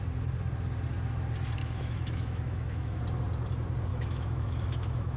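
Steady low rumble of a work truck heard from inside its cab, with a few faint clicks.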